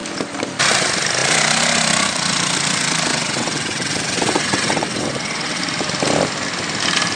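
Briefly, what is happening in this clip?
Trial motorcycle engines running and revving up and down as riders pick their way over rocks and roots, with the engine note rising and falling in places.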